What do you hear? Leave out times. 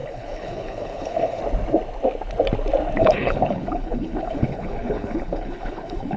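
Muffled underwater sound picked up through an action camera's waterproof housing.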